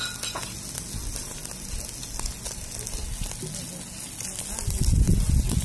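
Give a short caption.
Chicken pieces sizzling on a wire grill over hot coals: a steady crackling hiss with scattered small pops.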